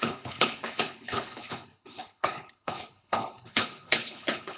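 Thick ground-lentil batter being beaten by hand in a stainless steel bowl: quick rhythmic slaps, about three strokes a second. The batter is being whipped in one direction to aerate it so the vadas come out fluffy.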